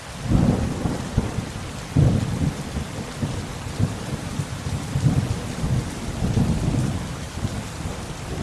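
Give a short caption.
Thunderstorm: steady rain with two long rolls of thunder.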